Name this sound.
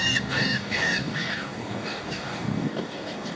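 gull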